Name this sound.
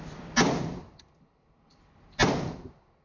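pistol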